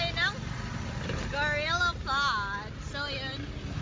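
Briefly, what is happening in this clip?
Steady low rumble of a passenger jeepney's engine heard from inside the cabin, under the women's voices.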